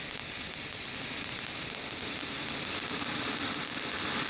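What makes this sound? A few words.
fountain firework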